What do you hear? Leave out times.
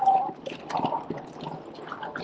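HAOQI Cheetah full-suspension e-bike riding fast over a dirt mountain-bike trail: tyre noise with steady clicks and rattles from the bike.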